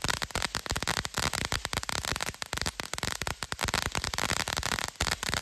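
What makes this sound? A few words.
firecracker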